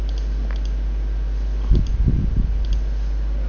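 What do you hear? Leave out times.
A computer mouse clicking several times at irregular spacing as slides are clicked through, over a steady low electrical hum.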